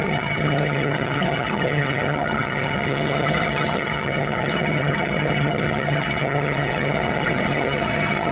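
Underwater ambient noise picked up by a diving camera in its housing: a steady dense hiss with fine crackle, without let-up.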